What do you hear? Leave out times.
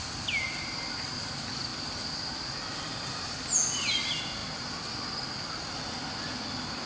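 Steady high-pitched insect drone of the tropical forest.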